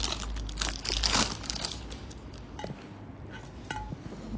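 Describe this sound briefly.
Snack packaging being handled and opened: plastic wrappers and a printed box crinkling and rustling in irregular bursts, with a few sharp taps and clicks.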